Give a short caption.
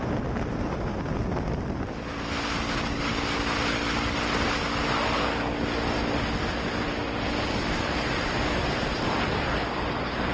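Heavy wind noise on a helmet-mounted camera at road speed, over the steady hum of a Honda Grom's 125 cc single-cylinder engine running through a Pro Circuit aftermarket exhaust.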